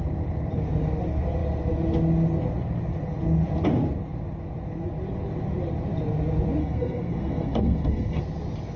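A truck engine running steadily, with two sharp knocks about four seconds apart, the first about four seconds in.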